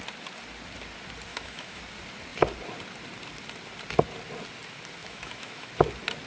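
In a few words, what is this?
knocks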